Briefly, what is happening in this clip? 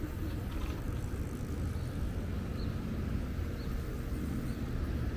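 Outdoor park ambience: a steady low rumble.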